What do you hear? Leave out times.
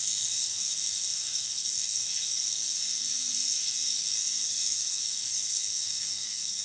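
Handheld fiber laser welding head welding a steel plate joint.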